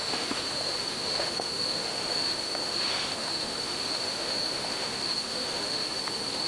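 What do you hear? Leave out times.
An insect's steady high-pitched trill over quiet grassland ambience with a few faint rustles.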